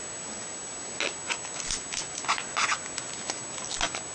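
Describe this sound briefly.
Plastic shrink-wrap being torn and crinkled off a DVD box set.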